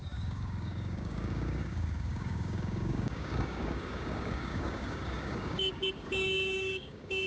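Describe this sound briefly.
Motorcycle engine and road noise while riding.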